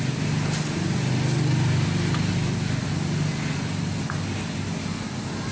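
A steady low motor drone, swelling slightly about one and a half seconds in, with a few faint ticks over it.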